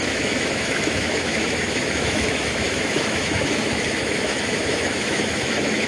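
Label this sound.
ambient noise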